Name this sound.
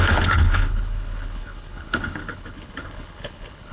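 rifle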